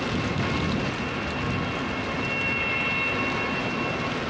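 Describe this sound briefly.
Large car carrier ship passing close by.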